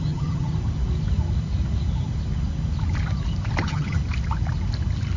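Wind buffeting the microphone in a steady low rumble, with a few faint high chirps and one short falling whistle a little past the middle.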